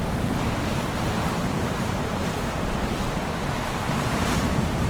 坦克岩, Jizazalay - Beside a large rock area
Beside a large rock area, sound of the waves
Zoom H6 +Rode NT4